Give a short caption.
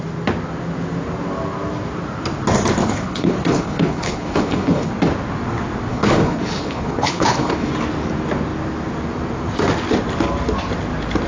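Skateboard knocking and clacking on a concrete driveway: a string of sharp, irregular knocks and slaps from the deck, tail and wheels hitting the ground as tail drops are tried, with quieter stretches of steady hiss between them.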